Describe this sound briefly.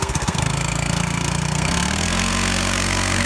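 Ungoverned 196cc single-cylinder four-stroke small engine running steadily.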